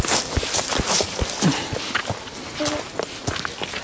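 Footsteps crunching on a dry forest path strewn with pine needles and small stones, unhurried, about two steps a second, a little softer in the second half.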